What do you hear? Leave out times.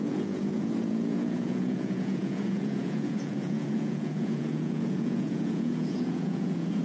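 A small engine running steadily at an even, low pitch, with no change in speed.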